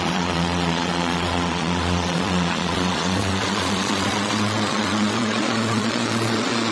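Peanut thresher running at full work as peanut vines are forked into it: a loud, steady rumble and hiss of vines being beaten and stripped, over a low machine hum that pulses unevenly.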